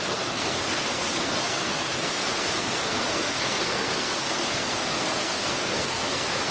Pekelský potok, Ústí nad Labem, Česko - Pekelský waterfall
Sound of falling water in the winter.
Severozápad, Česko